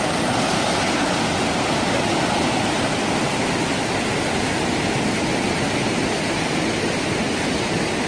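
Rushing water of a small cascade pouring down a granite rock chute into a pool, a steady, even rush.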